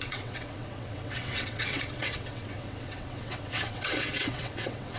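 Thick copper wire being wrapped around itself by hand, giving scattered light scrapes and clicks, with the loudest cluster about four seconds in.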